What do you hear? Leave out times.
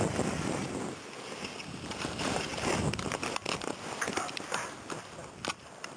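Wind noise on the microphone of a skier's camera while skiing downhill.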